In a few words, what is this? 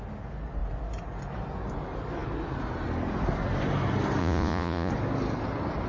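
traffic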